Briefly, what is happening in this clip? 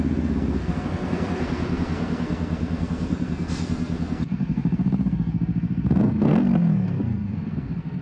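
Kawasaki Ninja sport-bike engines running at idle with a steady exhaust putter.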